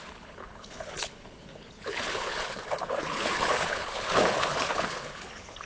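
Water splashing and trickling beside an inflatable kayak, with a click about a second in and the water growing louder from about two seconds in.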